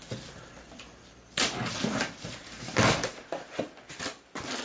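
Cardboard shipping box being opened by hand: flaps pulled apart with rustling and a few sharp knocks, the loudest about three seconds in.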